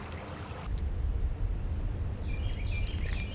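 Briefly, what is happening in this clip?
Riverbank ambience: a steady wash of flowing river water.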